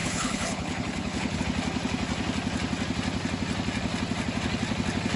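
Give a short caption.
Homemade band sawmill running steadily, its motor droning while the band-saw blade cuts lengthwise through a mahogany beam.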